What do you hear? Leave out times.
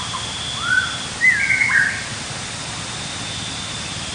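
Birds chirping.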